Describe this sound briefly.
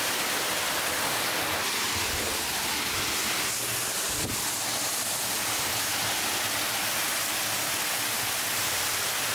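Waterfall pouring steadily, a loud, even rush of falling water that does not let up.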